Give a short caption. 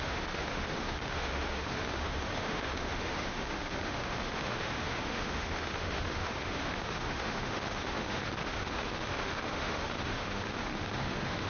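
Heavy hurricane rain falling steadily on pavement and hard surfaces, an even hiss of drops with a low rumble underneath.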